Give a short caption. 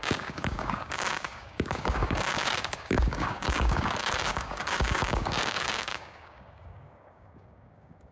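A 16-shot, 200-gram daytime gender-reveal smoke cake firing a rapid, irregular string of sharp shots, with crackling from the smoke tails.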